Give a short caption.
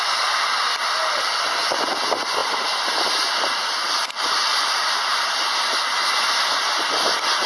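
High-pressure water jets from a semi-automatic nozzle head blasting the fins of an air fin condenser: a loud, steady hiss.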